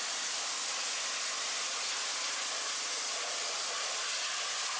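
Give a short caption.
High-pressure washer running, its water jet spraying hard against the muddy rice transplanter: a loud steady hiss over the hum of the washer's motor and pump.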